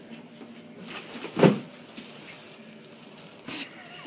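Foil balloon tied to a small dog bumping and rustling against a chair and the wood floor as the dog pushes under the chair, with one loud thump about one and a half seconds in and a brief crinkle near the end.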